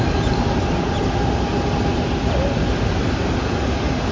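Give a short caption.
Airbus BelugaXL's twin Rolls-Royce Trent 700 turbofan engines running at taxi power as the aircraft turns: a steady tone over a low rumble.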